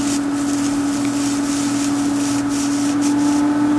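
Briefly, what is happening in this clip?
A steady low hum throughout.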